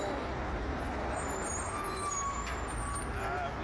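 Outdoor background noise: a steady low rumble, with faint, indistinct voices from people talking quietly nearby.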